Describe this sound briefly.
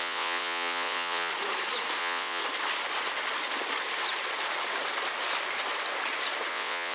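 Steady rush of running water splashing into a shallow pond.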